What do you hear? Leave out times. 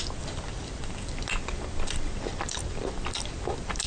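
Chewing and biting meat off the bone: curried chicken drumstick and mutton leg piece eaten by hand, with frequent irregular sharp wet mouth clicks and smacks.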